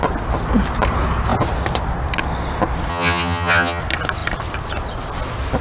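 Footsteps wading through tall grass and weeds, with stems brushing and crackling in sharp, irregular clicks.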